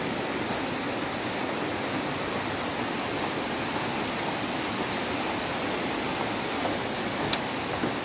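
Steady rush of falling water from a waterfall fed by water from the Düden waterfall, an even roar with no change in level. A single light click near the end.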